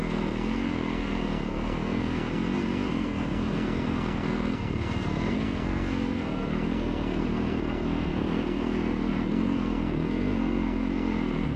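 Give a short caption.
Dirt bike engine running continuously while riding a rough trail.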